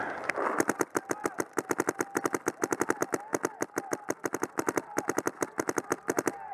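Paintball marker firing a rapid string of shots close by, about eight a second, starting just under a second in.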